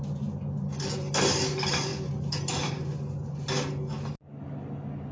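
Kitchen cookware and utensils clattering and scraping in three short spells over a steady low hum; it all cuts off sharply about four seconds in, leaving a faint steady hiss.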